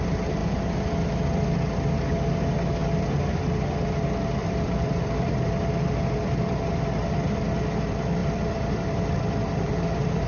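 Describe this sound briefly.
Mercedes-Benz O345K articulated bus's OM447hLA straight-six turbo diesel running steadily, its sound carrying a burst exhaust. A few steady whining tones sit over the constant engine drone.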